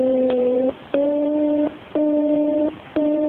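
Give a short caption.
FrSky Taranis radio transmitter's variometer tone.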